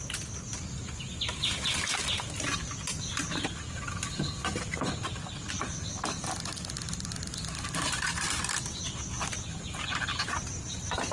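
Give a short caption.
Irregular light knocks and taps of bamboo and sticks being handled and fitted into a wall, over a steady high drone of forest insects.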